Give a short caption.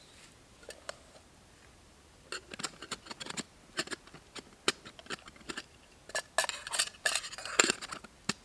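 Metal camp cookware and gear clinking and rattling as it is handled, in irregular bunches of sharp clinks, a few of them ringing briefly.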